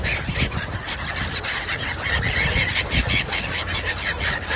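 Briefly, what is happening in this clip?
A large flock of gulls calling, many overlapping cries in a continuous din that swells as the flock lifts and circles over the flooded field. A few low thumps hit the microphone.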